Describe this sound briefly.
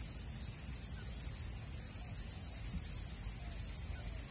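Steady, high-pitched insect chorus, a continuous shrill drone.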